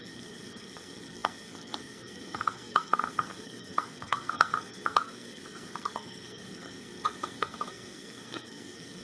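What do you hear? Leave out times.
Paper cupcake liner crinkling and tapping against the rim of a small glass jar as glitter is shaken out into it.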